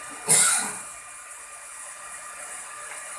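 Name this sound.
hiss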